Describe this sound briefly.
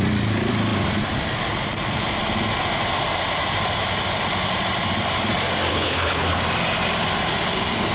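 Steady hum and whine of airliner jet engines at low taxi thrust.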